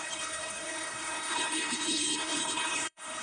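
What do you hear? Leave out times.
Makita compact router spindle on a CNC machine running at speed while a surfacing bit planes the face of a softwood board: a steady whine over the noise of the cutting.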